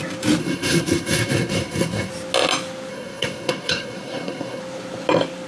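Knife sawing back and forth through a loaf of baked orange quick bread, a quick rasping stroke about five times a second for two seconds or so, followed by a few sharp separate clicks as the cut finishes.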